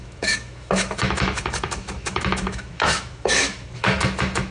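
Chef's knife chopping garlic cloves on an end-grain wooden cutting board: quick runs of knife taps on the wood, starting about half a second in.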